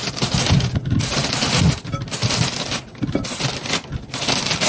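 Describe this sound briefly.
A plastic produce bag crinkling and rustling as apples are taken out of it and set into a plastic bowl, with a few soft thuds of apples landing.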